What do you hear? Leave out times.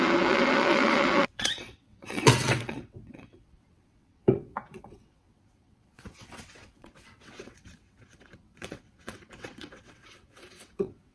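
Kitchen handling sounds.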